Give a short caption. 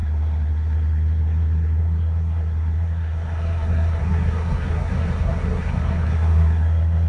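An old truck's engine running under way, heard inside the cab as a steady low drone.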